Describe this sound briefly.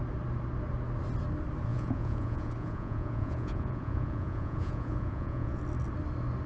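Steady low background hum, with a few faint clicks and rustles as alligator-clip jumper leads are handled and clipped onto connector wires.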